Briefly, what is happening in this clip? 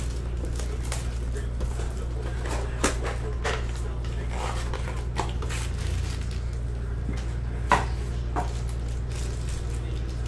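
Plastic shrink-wrap crinkling and a cardboard trading-card blaster box being torn open, with the foil packs inside handled: scattered crinkles and a few sharper snaps over a steady low hum.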